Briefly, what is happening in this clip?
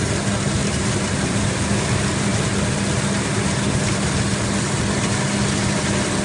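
Brush-type sea shell washing machine running: its motor gives a steady hum under an even rushing of water spray and rotating brush rollers scrubbing the shells.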